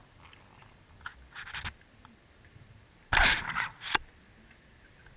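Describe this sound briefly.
A few sharp knocks and clicks heard underwater through a camera housing.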